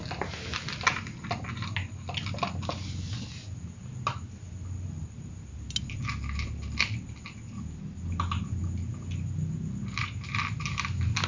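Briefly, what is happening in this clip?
Several cats crunching dry kibble, with irregular crisp crunches and clicks coming in bursts over a low steady background rumble.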